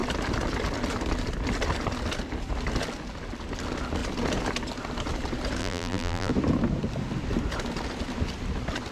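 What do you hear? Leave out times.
Full-suspension mountain bike ridden fast down a rocky dirt singletrack, heard from a camera mounted on the rider: a steady rush of tyre and wind noise with frequent rattles and knocks from the bike over rocks and roots.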